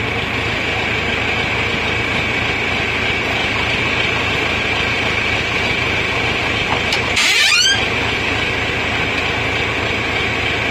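Farm tractor engine idling steadily. About seven and a half seconds in, a short, loud squeal rising in pitch cuts in for about half a second.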